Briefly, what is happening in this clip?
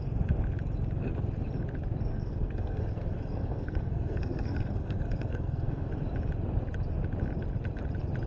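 Motorcycle being ridden along a rough dirt track: a steady, loud rumble of engine and road noise mixed with wind on the microphone.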